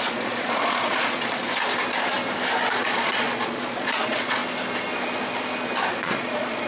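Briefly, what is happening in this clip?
Irregular clinks, clicks and rattles of small hard objects being handled, over a steady low hum.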